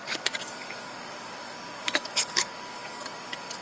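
Hockey trading cards being handled and flipped through: short, crisp clicks of card stock, in a cluster about a third of a second in and another about two seconds in, over a faint steady hiss and high hum.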